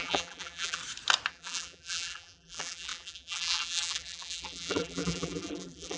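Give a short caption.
A square of kraft paper rustling and crinkling as hands fold and crease it, with many sharp little clicks and crackles as folds are pressed.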